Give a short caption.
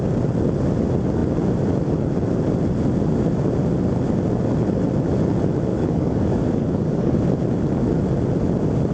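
Steady engine drone and wind rush from a Pegasus Quantum flexwing microlight in flight, its Rotax 582 two-stroke engine running at an even setting, with wind buffeting the microphone.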